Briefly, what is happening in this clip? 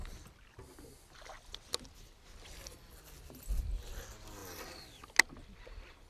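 Water splashing as a northern pike is swung and thrashes at the boat's side on a metal lip gripper.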